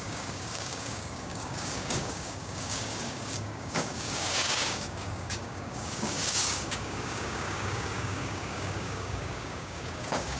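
Big sacks of dried seaweed being heaved and dropped into a truck's cargo box: a few sharp knocks on the box floor and walls, and two longer rustling, scraping swells as sacks are dragged into place, over a steady low background hum.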